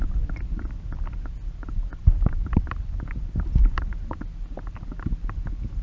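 Muffled low rumble of a camera submerged in an ice-fishing hole, with many faint scattered clicks and light knocks.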